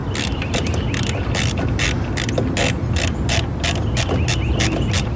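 Hand ratchet wrench clicking in a steady run of short, sharp clicks, about three or four a second, as bolts are tightened while the new ignition coil is fastened back down.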